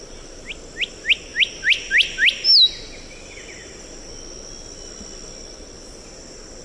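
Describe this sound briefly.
Black-headed whistler singing.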